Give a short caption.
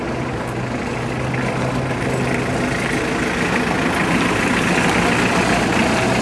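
A motor vehicle engine idling steadily, a low even hum over outdoor noise.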